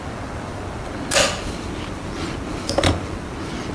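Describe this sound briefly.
Sharp mechanical clicks from an optical-fibre cleaver and a fusion splicer's fibre clamps being worked by hand.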